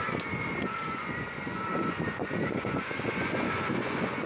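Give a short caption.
Heavy earthmoving machinery running with a dense clatter of knocks.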